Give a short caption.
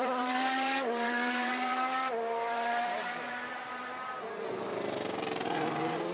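High-revving racing engine climbing in pitch and shifting up again and again.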